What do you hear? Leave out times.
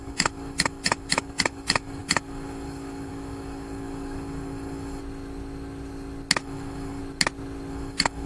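Computer mouse clicking.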